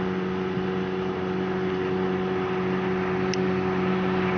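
Outboard motor on an inflatable boat running under way at a steady pitch, an even hum. A single sharp click about three and a half seconds in.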